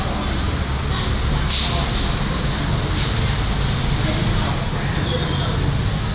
騰風宮, Hsiao Liouciou Island - in the temple
in the temple, Traffic Sound
白沙尾渡船碼頭[民營], 1 November